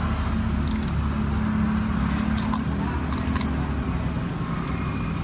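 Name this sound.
car engine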